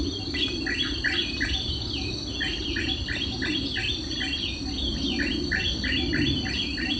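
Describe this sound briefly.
Small forest birds chirping in quick runs of short repeated notes over a steady high-pitched insect drone.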